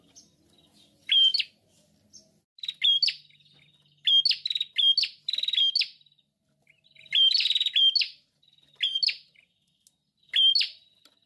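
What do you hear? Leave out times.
Caged tailorbird (prenjak) calling.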